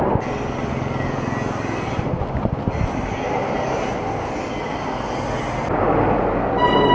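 Steady road and wind noise of a bicycle ride along traffic, with a short high beep near the end.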